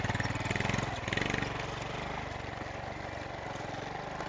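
Small step-through motorcycle's engine revving as it pulls away, with louder surges in the first second and a half, then running steadily and gradually fading as it rides off.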